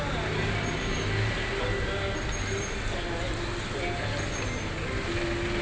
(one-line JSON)
{"title": "Ruifang St., Ruifang Dist., New Taipei City - Vendors", "date": "2012-06-05 14:26:00", "description": "Vendors, Traffic Sound, in a small alley\nSony PCM D50+ Soundman OKM II", "latitude": "25.11", "longitude": "121.81", "altitude": "60", "timezone": "Asia/Taipei"}